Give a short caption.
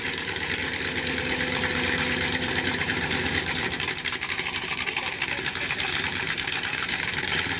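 A 1972 Ford Torino's 466-cubic-inch big-block Ford V8 idling.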